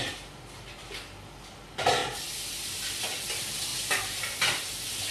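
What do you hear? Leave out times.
Chicken and vegetables sizzling and steaming under the glass lid of a frying pan on a gas burner.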